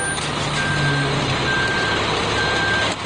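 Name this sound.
concrete mixer truck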